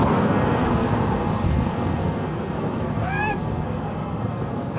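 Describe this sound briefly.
A vehicle passing by on the road.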